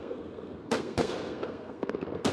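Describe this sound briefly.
Fireworks going off all around at once.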